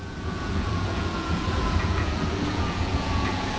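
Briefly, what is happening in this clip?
Alstom Citadis Spirit light-rail train in motion, heard from inside the car: steady rumble of wheels on rail with an electric drive whine.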